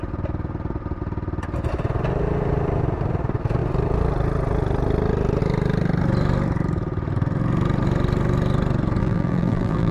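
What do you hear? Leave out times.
Trailmaster MB200 minibike's small single-cylinder engine running under way, its pitch rising and falling with the throttle.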